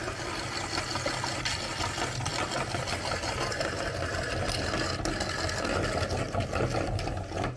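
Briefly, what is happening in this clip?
A motor-driven machine running steadily.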